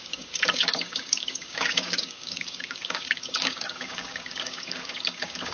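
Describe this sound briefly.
Tap water running in a thin stream into a stainless steel sink while fresh chicken eggs are rubbed clean under it by hand, with frequent short splashes and clicks through the steady flow.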